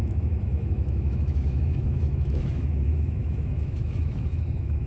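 Steady low rumble of a moving road vehicle, with no distinct events.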